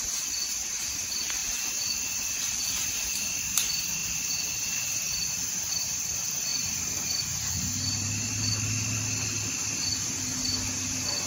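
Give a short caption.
Chorus of crickets and other insects.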